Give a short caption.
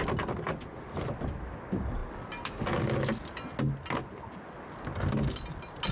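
An anchor line hauled in by hand over a small boat's bow.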